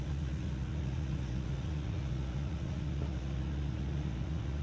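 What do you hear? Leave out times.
Steady low drone of a moving diesel train heard from inside the carriage.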